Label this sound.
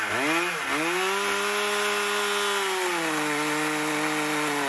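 chainsaw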